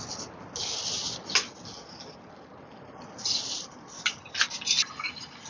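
Water poured and splashing in short spurts, with a few small knocks and clicks in between.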